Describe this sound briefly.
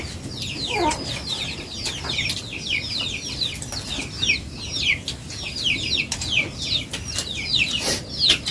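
Chickens clucking and chirping.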